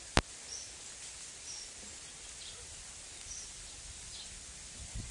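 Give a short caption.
Rural outdoor ambience.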